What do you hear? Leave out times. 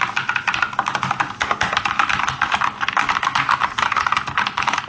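Fast, continuous typing on a Keychron mechanical keyboard fitted with lubed linear switches: a steady stream of muted clacks, made mostly as each key bottoms out against the frame rather than by the switch itself.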